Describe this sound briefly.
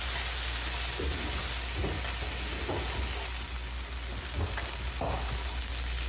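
Soft handling sounds at a plate.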